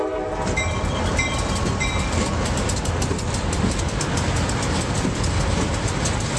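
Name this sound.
diesel locomotive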